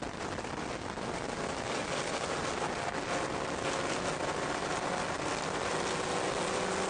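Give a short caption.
Onboard sound of a historic race car at racing speed: the engine runs hard under heavy wind rush over the open cockpit.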